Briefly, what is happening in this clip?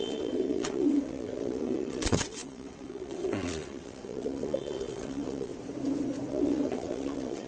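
Domestic pigeons cooing steadily in a low, warbling drone.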